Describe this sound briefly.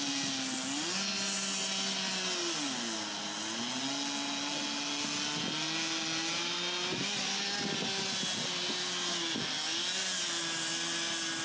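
Chainsaw running at high revs, its pitch sagging and recovering again and again as it bogs in the cut through logs. A few sharp knocks and cracks of wood from the log splitter come in between.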